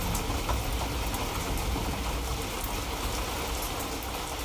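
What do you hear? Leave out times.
Light rain falling steadily, a continuous hiss dotted with many small drop ticks over a low rumble.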